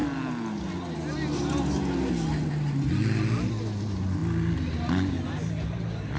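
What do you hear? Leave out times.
Engines of several off-road racing buggies revving up and down as they race around a dirt track, their pitch rising and falling again and again as they accelerate and back off.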